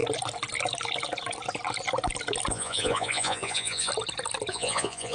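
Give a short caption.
Liquid runs steadily from a thin plastic hose into a small plastic tub.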